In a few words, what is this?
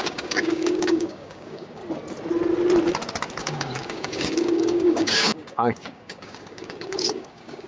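pigeon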